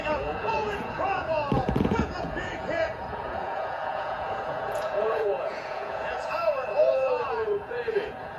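Play-by-play commentary from a televised hockey game, heard through the TV speaker, with a short burst of knocks about one and a half seconds in.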